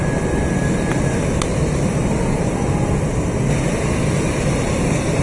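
A truck's engine and hydraulics run steadily as its tilting bed lowers a large wooden crate. One sharp knock comes a little under one and a half seconds in.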